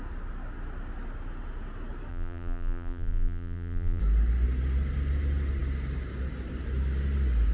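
Road traffic rumbling by, low and steady. A motor vehicle's engine rumble swells about three seconds in and stays loud, with a faint rising whine over it.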